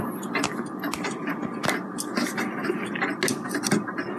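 A few faint, scattered metallic clicks and taps from the metal frame and gear parts of an Edison Model D phonograph motor being handled, with one sharper click about three and a half seconds in.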